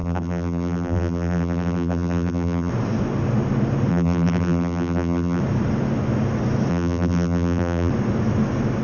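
Snowboard sliding and scraping over packed snow, a steady hiss, with a steady low hum underneath. A brief run of quick clicks comes right at the start.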